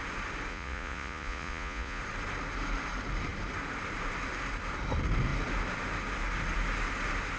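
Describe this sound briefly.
Honda CBF500 parallel-twin motorcycle pulling away and accelerating up to dual-carriageway speed, heard from a helmet-mounted camera. Engine and wind noise grow steadily louder throughout.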